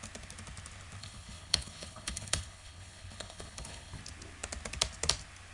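Typing on a computer keyboard: quick, irregular key clicks over a low steady hum.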